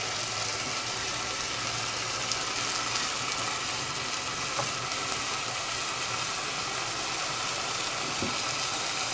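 Diced fish and onion sizzling steadily as they are lightly sautéed in a pot, with a wooden spoon stirring them at the start.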